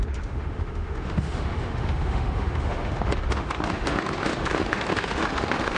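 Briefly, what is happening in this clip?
Audience applauding.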